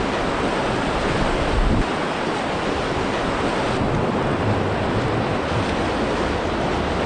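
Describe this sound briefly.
Gulf surf breaking and washing up the beach in a steady rush, with wind rumbling on the microphone.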